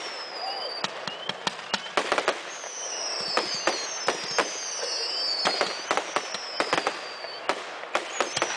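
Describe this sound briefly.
Fireworks display: aerial shells bursting with many sharp bangs, clustered more densely at some moments, over a continuous crackle. Repeated high whistles fall in pitch throughout.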